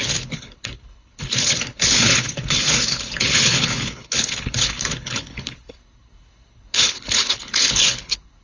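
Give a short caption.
LEGO pieces clattering and clicking against each other as they are stirred or tipped, in several bursts of rattling.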